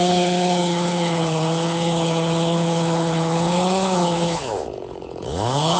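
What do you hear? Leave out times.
Two-stroke Stihl chainsaw cutting into a tree trunk for a felling cut. The engine speed rises to full throttle and sags again and again as the chain bites into the wood, with a few abrupt breaks.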